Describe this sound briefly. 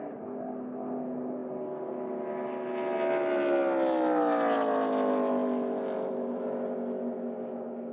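ARCA stock car's V8 engine at full throttle passing at speed.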